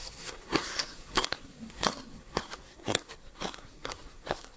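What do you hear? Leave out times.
Shaved ice topped with matcha being bitten and chewed mouthful after mouthful close to a clip-on microphone: a dense, irregular run of crisp crunches and crackles.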